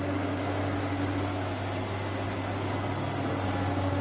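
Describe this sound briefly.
Komatsu hydraulic excavator's diesel engine running steadily as the machine swings its boom.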